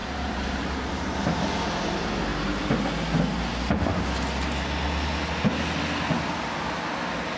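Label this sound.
fireworks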